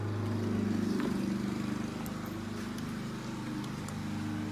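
Lawn mower engine running steadily, a low hum that swells about a second in, with a few faint clicks.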